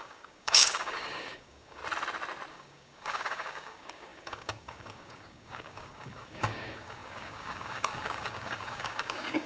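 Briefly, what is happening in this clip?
Zebco 733 Hawg spincast reel, fitted with three added ball bearings, being cranked in short spurts.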